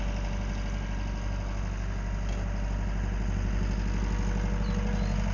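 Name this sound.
skid steer engine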